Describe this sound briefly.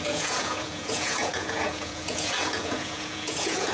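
A spatula stirring and scraping chicken pieces around a kadai in repeated, uneven strokes over a light sizzle of frying oil. This is the final dry-frying stage, with the oil separating from the masala.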